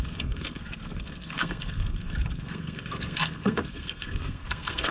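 Small fishing boat rocking on a choppy sea: a steady low rumble with a few sharp knocks and clicks from the hull and gear, the loudest a quick double knock near the end.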